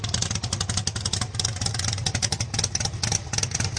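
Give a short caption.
A drag car's race engine, a silver Camaro's, runs loudly and roughly at the starting line.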